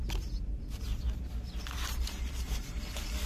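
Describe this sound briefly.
Paper exam booklets and study things being handled and gathered up on a table: paper rustling in short patches with scattered light knocks and clicks, over a low steady rumble.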